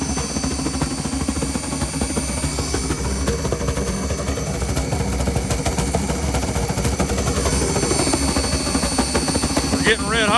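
Liquid-fuel radiant tube burner firing on waste oil, with its combustion blower, running steadily while it warms up. The sound is a continuous low, fluttering rumble with a faint steady high whine over it.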